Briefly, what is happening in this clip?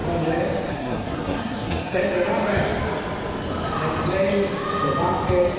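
Dodgeballs thudding and bouncing on a hard indoor court at irregular moments, over steady shouting and calling from players and spectators, echoing in a large sports hall.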